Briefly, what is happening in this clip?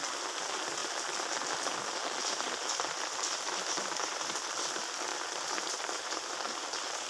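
Steady rain falling, a dense even hiss of drops.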